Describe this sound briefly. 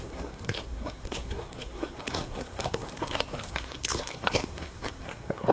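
Chewing and biting a chocolate scone with chocolate chips, nuts and raisins: a run of short, crisp crunches and small clicks.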